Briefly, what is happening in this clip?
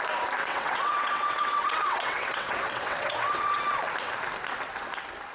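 Theatre audience applauding, with a few long cheers rising above the clapping.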